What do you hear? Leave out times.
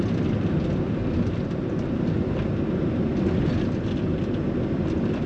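Steady road and engine noise of a vehicle cruising along a highway, heard from inside the cabin.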